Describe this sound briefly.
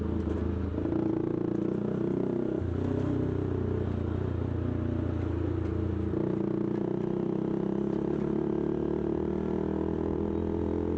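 Bajaj Pulsar NS200's single-cylinder engine running through a loud aftermarket SC Project-style exhaust while being ridden. Its pitch steps up and down with throttle and gear changes.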